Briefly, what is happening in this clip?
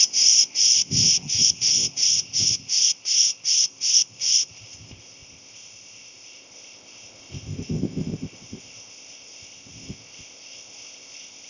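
Cicadas singing in a steady high drone.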